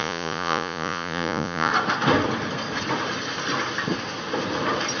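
Concrete being crushed and broken by a demolition excavator's hydraulic crusher jaws, with irregular crunches and knocks of breaking concrete and falling rubble over the steady noise of the machine.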